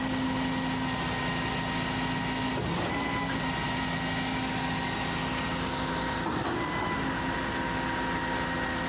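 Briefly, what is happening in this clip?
Heavy diesel engines of a concrete pump and truck mixer running steadily during a concrete pour.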